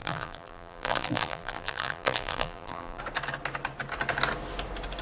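Typing on a computer keyboard: a quick, uneven run of key clicks, few at first and then dense from about a second in.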